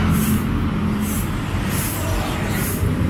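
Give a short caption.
Street traffic: vehicle engines running and passing close by, rising and falling.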